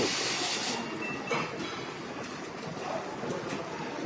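A loud, short rustle at the start, with a brief falling squeak, from a clear plastic sleeve handled close to the microphone, then a smaller rustle about one and a half seconds in. Under it runs a steady din of the busy counter room.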